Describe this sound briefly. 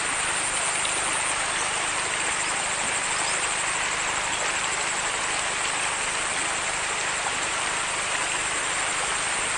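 River water rushing over a shallow, rocky stretch, a steady hiss. A high, steady trilling comes and goes over it in long stretches.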